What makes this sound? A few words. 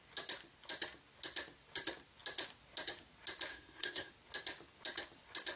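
relays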